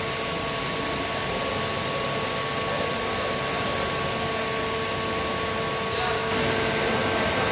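High-speed circular sawing machine running steadily: a constant mechanical hum with a couple of steady whining tones. A higher whine joins about five and a half seconds in, and the sound gets a little louder and hissier for a second or so after that.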